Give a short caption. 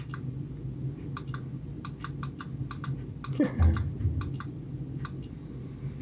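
Small push-buttons on a SEQURE T55 SMD soldering hot plate clicking again and again at an irregular pace as they are pressed to step through its menu.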